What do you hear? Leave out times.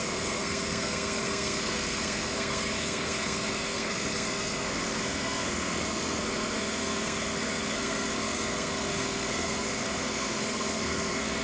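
Flatbed laser engraver running with a steady, loud hiss.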